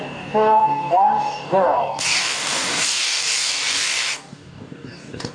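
Model rocket motor firing at lift-off: a sudden loud rushing hiss starts about one and a half seconds in, lasts about two seconds and cuts off as the motor burns out.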